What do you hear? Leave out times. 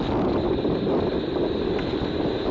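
Hurricane wind and driving rain, a loud steady roar buffeting the trail camera's microphone.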